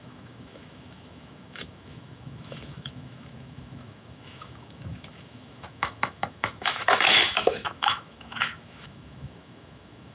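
Fingers tapping and clicking on a clear plastic lip-balm blister pack, a quick run of sharp clicks, then a loud crackling crunch of the plastic about seven seconds in, followed by a few more clicks. Faint scattered clicks come before it.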